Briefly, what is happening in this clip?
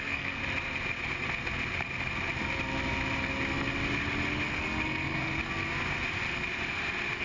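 Sport motorcycle engine under way at speed, its note rising and falling with gear changes and throttle through the corners.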